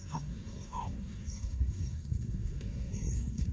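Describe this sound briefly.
Puppies whimpering.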